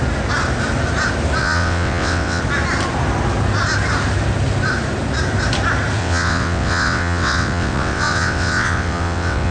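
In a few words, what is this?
bird flock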